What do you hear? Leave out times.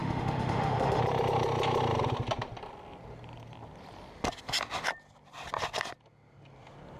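KTM off-road dirt bike engine running.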